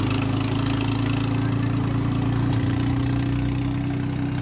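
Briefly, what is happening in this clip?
Tractor's diesel engine running steadily while the tractor is driven along a road, heard from the driver's seat.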